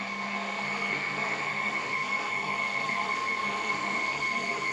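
Electric mixer running steadily with a constant motor whine, whisking egg whites as hot sugar syrup is added for a meringue.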